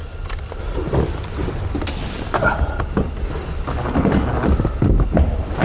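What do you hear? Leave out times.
Clicks and knocks of a hand ratchet working on a seat-mounting bolt.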